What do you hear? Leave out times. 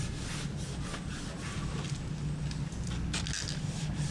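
Cloth rag rubbing and wiping over the plastic fairing of a Suzuki Raider 150 Fi motorcycle, scrubbing off sticky leftover decal adhesive.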